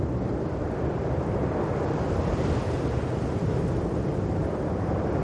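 Steady low rumbling noise, a dense even rumble with no distinct knocks or footsteps standing out.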